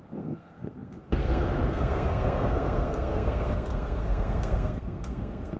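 Twin-engine jet airliner's engines at takeoff power on the runway: loud, steady noise with a deep rumble. It cuts in abruptly about a second in, after a quieter opening, and eases a little near the end.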